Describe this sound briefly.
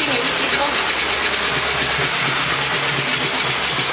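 Dishes being scrubbed at a kitchen sink: a steady, rough rubbing noise.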